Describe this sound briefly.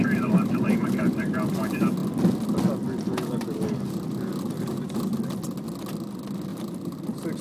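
Boeing 717 cockpit noise on the landing rollout.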